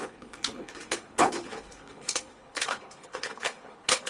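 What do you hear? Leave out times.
Clear plastic packaging crinkling and crackling in many irregular sharp snaps as hands pull plastic blister trays of miniatures out of a cardboard box.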